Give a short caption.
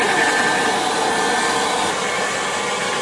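Steam locomotive standing at the platform with steam hissing from it, a steady noisy hiss.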